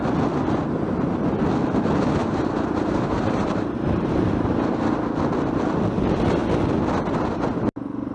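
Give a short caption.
Yamaha XT600E single-cylinder motorcycle engine running steadily under way.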